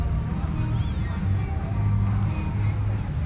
Yimin Festivtal, Fair, Binaural recordings, Sony PCM D50 + Soundman OKM II